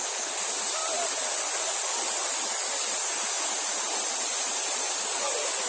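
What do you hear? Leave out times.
Steady, even outdoor ambient hiss, strongest high up, with faint brief sounds beneath it.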